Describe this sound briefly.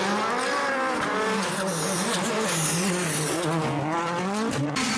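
Rally car engine at full throttle, its pitch rising and falling repeatedly through the gears.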